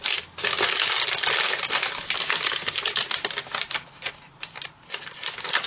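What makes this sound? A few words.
paper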